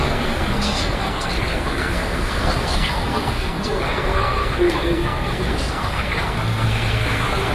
Sec., Douzhong Rd., Tianzhong Township - Walking in the traditional market
Walking in the traditional market, Traffic sound
6 April 2017, ~10:00